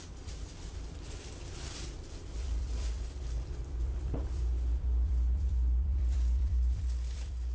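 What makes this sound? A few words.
plastic bag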